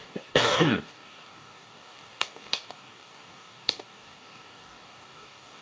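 Keys of a 1975 Texas Instruments TI-2550 calculator clicking as digits are typed, a few separate sharp clicks. About half a second in, a person makes a short throat-clearing sound, the loudest thing heard.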